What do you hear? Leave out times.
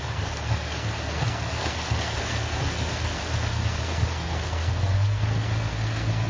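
Dodge V10 pickup truck engine droning at low trail speed while the tyres splash and churn through muddy puddles.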